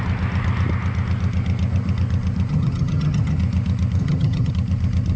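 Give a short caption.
Honda Shadow Spirit 1100's V-twin engine idling steadily with a regular low, pulsing beat.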